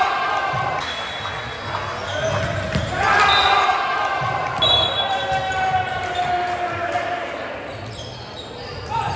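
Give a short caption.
Indoor volleyball rallies on a hardwood gym floor: the ball thumping off hands and the floor, sneakers squeaking, and players shouting to each other.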